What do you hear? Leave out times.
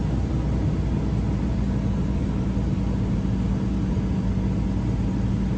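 Cessna T206's turbocharged piston engine and propeller droning steadily, heard inside the cabin.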